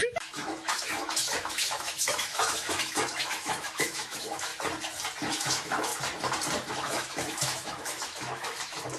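Water splashing and sloshing in a small basin of soapy water as a cat is bathed in it.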